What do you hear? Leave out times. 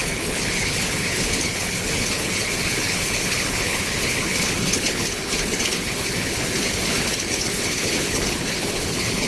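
Steady engine, tyre and wind noise of a moving bus, heard from inside the cabin.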